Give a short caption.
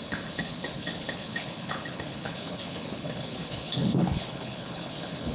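Wire whisk beating pancake batter in a glass bowl.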